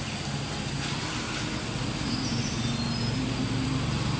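Outdoor ambience: a steady low hum under a light hiss, with a few faint, high bird chirps about halfway through.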